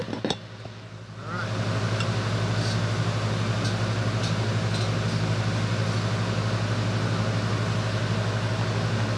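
Steady loud machine hum with a strong low drone. A few sharp clicks come near the start, then the hum drops away briefly and swells back in about one and a half seconds in.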